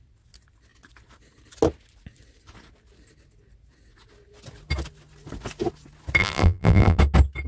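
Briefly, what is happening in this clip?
Hand tools and metal motor parts clinking, scraping and knocking on a wooden workbench while a motor is taken apart.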